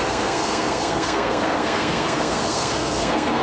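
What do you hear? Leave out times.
Laser cutting machine cutting steel sheet: a loud, steady hiss and rumble from the cutting head and machine.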